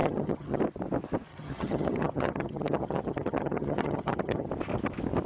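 Wind buffeting the microphone in rapid, irregular gusts, loud enough to cover everything else.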